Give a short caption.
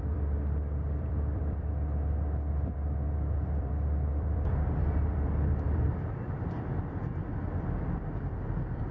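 Airbus A320 cabin noise in flight: a steady drone of engines and airflow over a strong low hum.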